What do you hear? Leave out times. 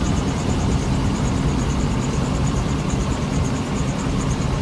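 2004 GMC Yukon Denali's V8 idling with a steady low hum, and a rapid, high-pitched pulsing chirp running over it.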